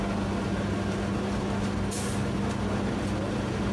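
Bakery dough machine and oven running with a steady, even hum. A brief hiss comes a little over two seconds in.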